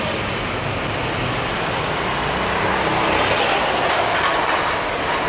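Sodi RT8 rental karts running around a wet track, a steady mix of small-engine noise and hiss that swells about halfway through as a kart comes closer, then eases off.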